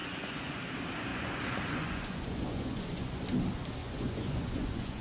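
Steady rain falling on a wet street and pavement. About two seconds in, the hiss turns brighter, with scattered drips ticking.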